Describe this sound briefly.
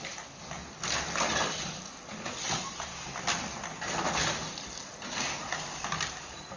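Empty plastic bottles tied to the back of a moving mobility scooter, knocking and crackling against each other in irregular bursts.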